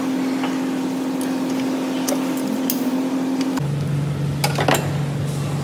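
Metal hand tools clinking a few times against engine parts, over a steady hum that drops abruptly to a lower pitch about two-thirds of the way through.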